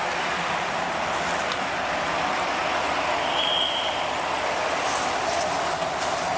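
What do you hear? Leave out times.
Steady running noise inside a bus cabin.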